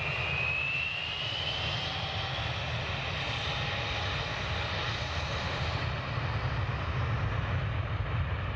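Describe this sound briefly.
Airbus A321-231's IAE V2500 turbofans whining at low thrust as the jet lines up on the runway.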